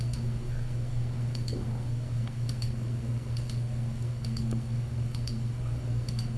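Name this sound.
computer mouse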